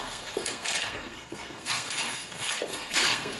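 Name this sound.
swung pole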